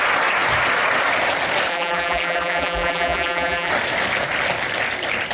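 Audience applauding. It starts all at once, is loudest about half a second in, then slowly dies down.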